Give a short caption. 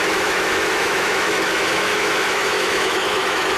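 Two Makita 18V cordless reciprocating saws running side by side at full speed, their blades sawing through stainless steel bar stock: a steady, loud metal-cutting noise. One saw carries a carbide-tipped thin-metal blade, the other a bimetal blade.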